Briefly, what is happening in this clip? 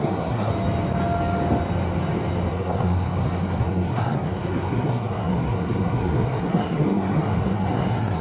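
Onboard running sound of a JR East E129 series electric multiple unit: a steady rumble of wheels on rail with a faint steady whine.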